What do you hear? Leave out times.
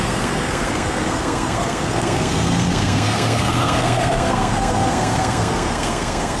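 Street traffic.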